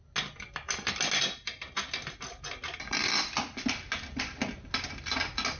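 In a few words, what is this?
metal cover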